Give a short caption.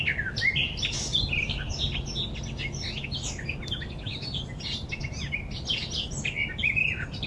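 A chorus of songbirds singing and chirping, with many overlapping calls and trills.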